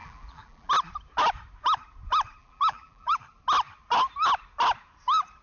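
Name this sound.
dog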